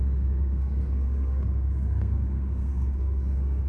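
Steady low rumble heard inside the cabin of a Boeing 737 MAX 8 on the ground, an unbroken even drone with no distinct events.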